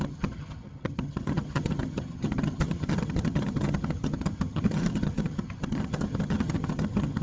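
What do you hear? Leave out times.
Aerial firework shells bursting in a dense, continuous barrage, many bangs overlapping with crackle in between.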